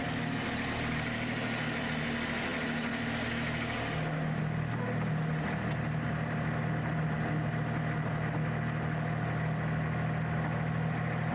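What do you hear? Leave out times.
Engine of the miniature ride-on locomotive DVR D2 1300 running steadily as it travels along the track.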